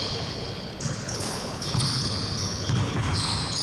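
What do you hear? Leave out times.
Indoor basketball game: the ball bouncing on the court, with repeated short, high-pitched sneaker squeaks on the hardwood floor.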